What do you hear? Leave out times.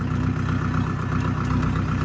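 Tractor engine running steadily at an even speed, with a fast regular pulse of firing.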